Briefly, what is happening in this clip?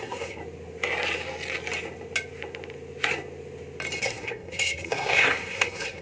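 Metal spoon stirring semolina as it roasts in ghee in a steel pot: repeated scraping strokes against the pot with sharp clinks in between. A steady low hum runs underneath.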